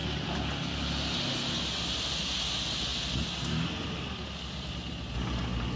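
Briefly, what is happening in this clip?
Diesel engine of a heavy construction machine running steadily.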